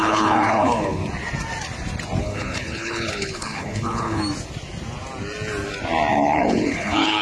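A herd of cattle mooing, one call after another and often overlapping. The loudest calls come about half a second in and again near the end.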